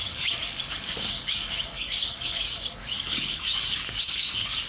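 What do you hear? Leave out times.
Small birds chirping: many short, high chirps, scattered and unbroken throughout.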